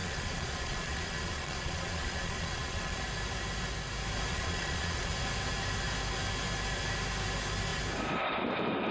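Steady jet-fighter noise in flight: a low rumble under a rushing hiss. A little over seven and a half seconds in it changes to a louder, duller rush with a steady high whine.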